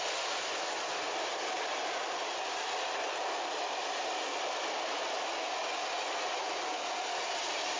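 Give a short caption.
A long freight train of open coal wagons hauled by an ET22 electric locomotive passes close by: a loud, steady rumble and rattle of wagon wheels on the rails.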